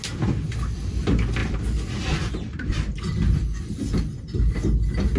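Scattered metallic clicks and knocks from hands handling the fittings at a steam boiler's gauge glass and low-water cut-off as they are taken apart, with a brief hiss about two seconds in.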